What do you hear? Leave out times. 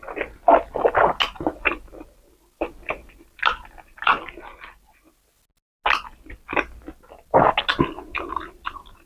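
Close-miked chewing and lip-smacking of a person eating pork steak and sausage, in irregular clusters of sharp clicks with brief pauses.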